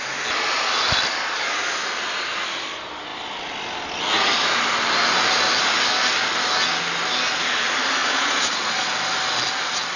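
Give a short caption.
Angle grinder with a toothed hoof-trimming disc cutting and shaving the horn of a cow's hoof: a harsh grinding rasp over the motor's steady whine.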